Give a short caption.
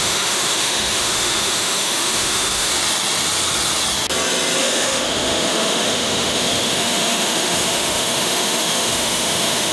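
Kranzle Quadro 700 TST pressure washer wet-sandblasting.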